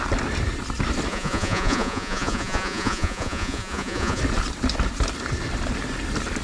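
Mountain bike riding down a rough dirt trail: steady tyre and wind rumble with frequent clatter and sharp knocks from the bike over bumps, the loudest knock about five seconds in.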